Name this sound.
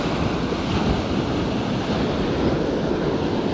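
ocean waves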